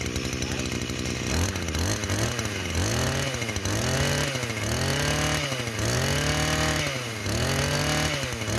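Maruyama 23cc two-stroke brush cutter engine running, idling steadily at first and then revved up and let back down about once a second, eight or so times, from about a second in. It runs sharp and crisp, 'like a new machine'.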